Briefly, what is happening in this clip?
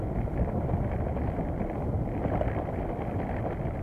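Wind buffeting the microphone over the rumble and crackle of mountain-bike tyres rolling fast downhill on a loose gravel road, a steady noise with no breaks.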